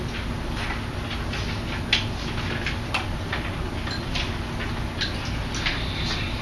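Classroom working noise: scattered light taps, clicks and rustles of students writing and handling papers at their desks, over a steady low room hum.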